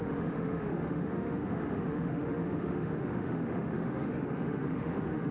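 Airliner cabin noise in flight at altitude: the jet engines and the air rushing past the fuselage, heard from a window seat as a steady, even rush of noise, strongest low down.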